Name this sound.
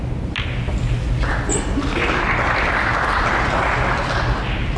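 snooker balls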